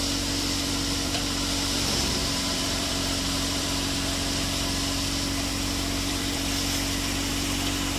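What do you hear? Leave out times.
Tractor-driven Dogar thresher running steadily under load: the Fiat 640 tractor's diesel engine and the spinning threshing drum make a continuous machine drone.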